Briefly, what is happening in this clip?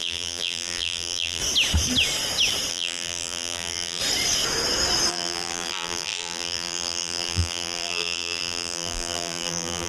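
Steady high buzz of insects.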